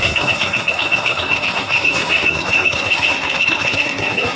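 A motor running steadily with a rapid, even pulsing beat and a regularly repeating high tick, while a high hiss cuts in and out several times.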